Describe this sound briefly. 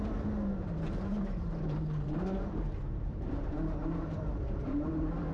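Rally car's Vauxhall 2.0-litre four-cylinder engine at stage pace, heard from on board: loud and continuous, the revs repeatedly climbing and dropping back as it runs through the gears and eases for corners.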